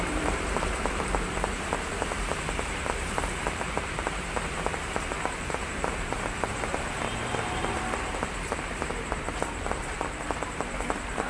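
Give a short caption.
Steady heavy typhoon rain pattering on the roof and the wet ground, thick with the tapping of individual drops.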